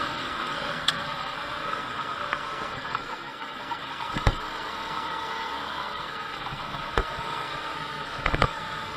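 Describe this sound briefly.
Go-kart engine running at speed, heard from on board: a whine that rises and falls in pitch over a steady rush of noise.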